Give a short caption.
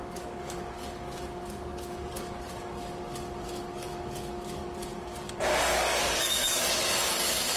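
Dust collector running with a steady two-note hum.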